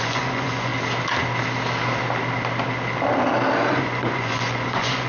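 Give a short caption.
A sheet of 80 g/m² A4 office paper being folded and creased by hand: a few short, sharp crinkles and taps.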